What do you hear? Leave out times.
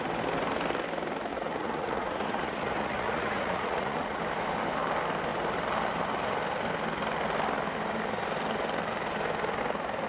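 Airbus H125 (AS350 B3e) helicopter, its single Arriel 2D turboshaft and rotor running steadily and evenly, without any rise or fall.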